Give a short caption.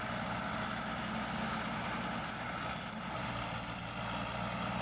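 Sakpattana KM AMT corn combine harvester running steadily while harvesting corn: a continuous engine and threshing drone with a thin high whine.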